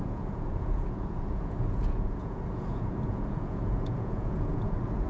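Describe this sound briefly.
Porsche Taycan Turbo S electric car driving on a wet road.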